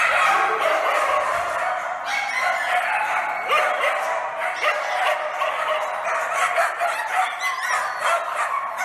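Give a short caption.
A pack of dogs barking over one another, a dense, unbroken din of many overlapping barks.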